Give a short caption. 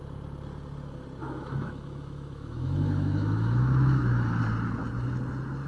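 Car engine ticking over.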